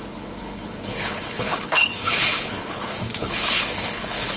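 Hand mixing crumbly flour-and-butter dough in a glass bowl: a soft scraping rustle, with one sharp clink against the glass about two seconds in.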